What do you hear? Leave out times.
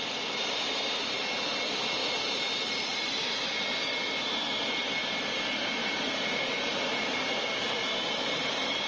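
Dassault Mirage fighter's turbojet running at taxi power: a loud, steady jet noise with a high whine.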